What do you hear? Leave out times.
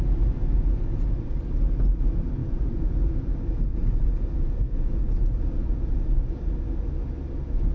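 Car driving along, a steady loud low rumble of road and engine noise with no distinct events.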